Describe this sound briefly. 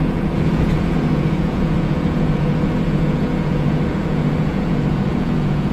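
Scania L94UB single-deck bus heard from inside the passenger saloon while under way: a steady engine drone holding an even pitch, with road noise.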